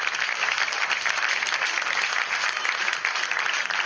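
Audience applauding in a hall, a dense, steady clapping.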